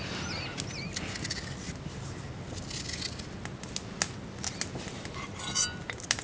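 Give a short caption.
Small knife scrapes and sharp clicks of potatoes being peeled by hand, scattered and irregular over a faint steady background hum.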